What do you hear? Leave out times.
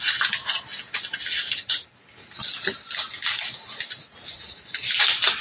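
Paper wrapper being peeled and torn off a stick of margarine by hand: quiet, irregular crinkling and tearing paper in short clusters.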